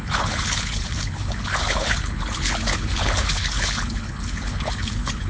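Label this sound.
footsteps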